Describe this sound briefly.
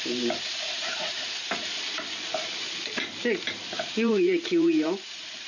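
Dried shrimp and other fillings frying in oil in a frying pan, sizzling steadily while a wooden spatula stirs and scrapes them against the pan with frequent short strokes.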